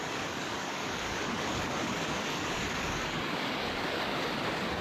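Whitewater rapids rushing and waves crashing around a canoe running through them: a steady rush of water that slowly grows louder.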